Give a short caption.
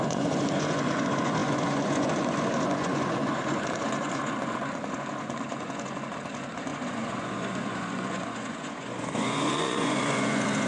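Small piston engine of a radio-controlled trainer model airplane running with its propeller spinning while the plane taxis.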